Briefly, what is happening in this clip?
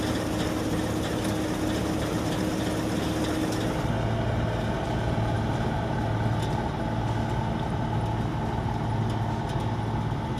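Bizon Z050 combine harvester at work, its SW400 diesel engine and threshing machinery running under load.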